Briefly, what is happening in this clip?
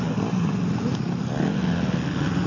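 Several dirt bikes running together, their engine notes rising and falling as the riders open and close the throttle.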